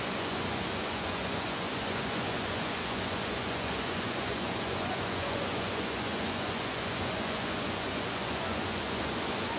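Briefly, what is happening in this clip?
Steady rushing of a large waterfall.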